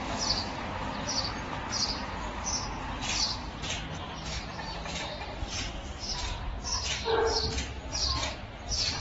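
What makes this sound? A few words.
bird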